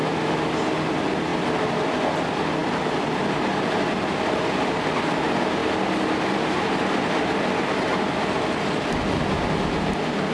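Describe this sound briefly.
JR local electric train running at speed, heard from inside the front of the car: a steady rolling and running noise with a constant hum.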